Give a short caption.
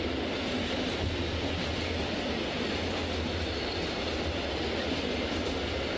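Train of four-axle Eas open freight wagons rolling past: steady noise of steel wheels running on the rails and the wagons rattling.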